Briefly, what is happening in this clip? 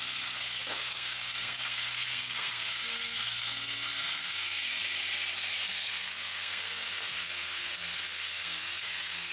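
Garlic cloves frying gently in olive oil in a cast-iron skillet, with scattered small crackles.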